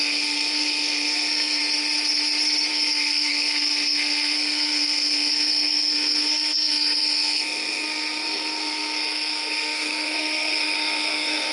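Flex-shaft rotary tool running steadily with a burr grinding into a wooden piece, the sound swelling and catching as it bites. Near the end the tool is switched off and its whine drops in pitch as it spins down.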